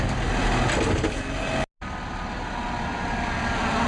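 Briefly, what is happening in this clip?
Automated side-loader garbage truck's diesel engine running steadily while its hydraulic arm works, with scattered clanks of the lifting gear and carts.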